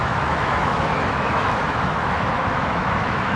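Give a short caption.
Steady noise of motorway traffic mixed with the jet engines of an Avro Vulcan bomber flying over, its four Rolls-Royce Olympus engines partly masked by the traffic.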